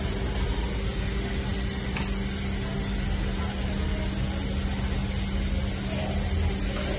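Steady low hum over a low rumble, with a faint click about one and a half seconds in.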